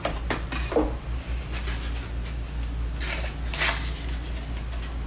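A cardboard-and-plastic blister-card package of nail glue being handled: a few short rustles and crinkles of the plastic and card, the loudest about three and a half seconds in.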